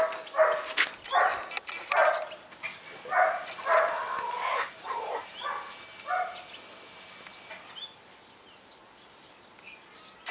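A dog barking over and over, about three barks every two seconds, stopping about six and a half seconds in. Faint bird chirps follow.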